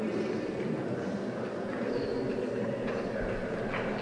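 Steady low rumbling background noise with no distinct events standing out.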